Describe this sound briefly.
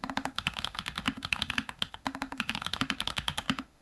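Fast typing on a FEKER68 mechanical keyboard with Holy Panda-style Huano Iceblue switches in Gateron housings, lubed with Krytox 105, under Olivia-clone keycaps: a dense run of key clacks.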